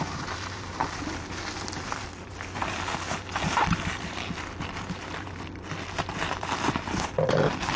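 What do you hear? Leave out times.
Plastic bubble wrap crinkling and crackling as it is handled and unrolled, with scissors snipping through the packing tape and a few louder sharp snaps.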